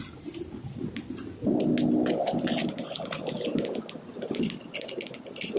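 Rustling and crackling of pine boughs being handled and pushed into place on a wooden trellis, with scattered small clicks; a louder, lower rustle comes about one and a half seconds in and lasts about a second.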